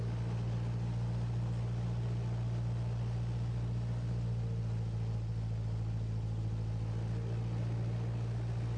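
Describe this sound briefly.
Single-engine Cessna's piston engine and propeller heard from inside the cabin, running steadily while taxiing.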